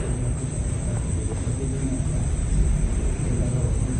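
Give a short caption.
Crickets chirring: a steady, high-pitched drone that runs on without a break, over a faint low rumble.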